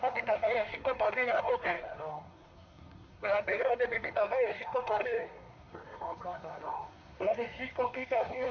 Speech > Solo speech
VENDEDOR DE PITAHAYA y DE PLATANO - LIMA - PERÚ
Vocal Sound. A group of street vendors, each with a megaphone advertising bananas, and another selling pitahaya on Colmena Street - Lima. Recorded with a Tascam DR 40.
VOCAL, peru, COLMENA, BANANA, PITAHAYA, lima, STREET, coster